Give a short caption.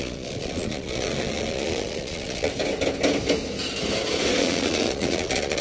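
Freight train of high-sided open wagons passing close by: a steady rumble and rattle of wheels on the rails.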